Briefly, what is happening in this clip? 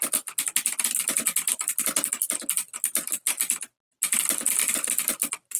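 Experimental noise track of dense, rapid crackling clicks, like fast typing or a ratchet, strongest in the high treble. It cuts abruptly to dead silence for brief moments several times.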